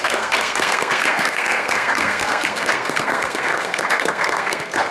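Audience applauding with many sharp hand claps, dying away near the end.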